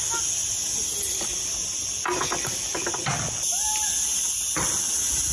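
Cicadas in the pine trees making a steady high-pitched drone, broken by a few sharp knocks, the loudest a little over one and a half seconds in.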